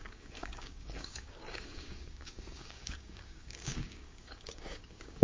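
Close-miked chewing and biting of fresh fruit: irregular wet crunches and mouth clicks. A short 'mm' hum comes about five seconds in.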